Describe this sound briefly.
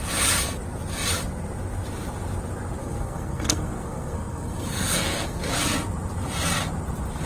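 About six short rasping metal scrapes, in two runs of three, at a trailer wheel hub as the spindle nut is snugged with pliers.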